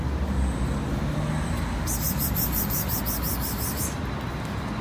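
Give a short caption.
Stray cats meowing.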